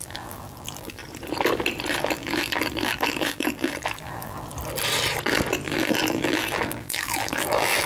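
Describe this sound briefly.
Close-miked wet, sticky food sounds: ketchup squeezed from a bottle onto a breakfast plate, with a fork working through the eggs and hash browns. It comes as dense clusters of crackles and squelches.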